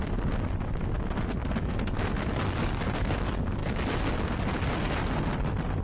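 Heavy wind buffeting the microphone of a rider on a Steel Force steel hyper coaster running at speed, over the rumble and clatter of the train on its track.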